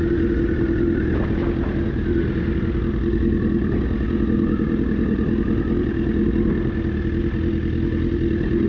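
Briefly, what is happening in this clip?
2008 Yamaha R6 inline-four engine through an Akrapovic megaphone exhaust, running steadily at a low cruise with slight rises and falls in pitch.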